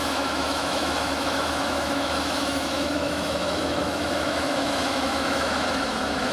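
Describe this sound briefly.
JCB tracked excavator's diesel engine running steadily under load while it digs.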